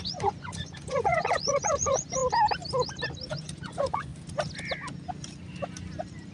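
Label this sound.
francolin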